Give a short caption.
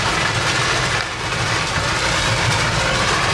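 Rail-mounted track sweeper at work: its engine runs steadily under a loud, constant rushing noise as the rotating broom sweeps the gravel ballast.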